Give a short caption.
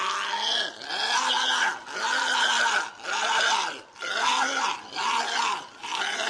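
Walrus calling.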